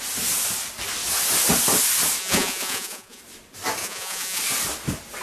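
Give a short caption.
Stiff white fabric storage boxes being handled and stacked: the fabric rustles and rubs in repeated bursts.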